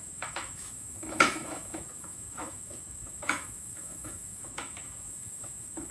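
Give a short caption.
Wooden corner columns of a Victor V phonograph cabinet being pushed into place, giving faint, irregular squeaking and knocks of wood on wood.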